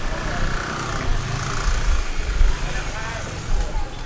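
Busy market lane: people's voices all around and a motor scooter's engine running close by.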